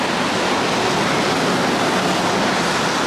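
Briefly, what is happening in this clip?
Steady noise of street traffic along a busy city road, an even hiss with no single vehicle standing out.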